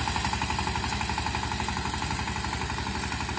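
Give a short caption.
Walk-behind power tiller's engine running steadily with a fast, even chug as it ploughs a flooded, muddy paddy field.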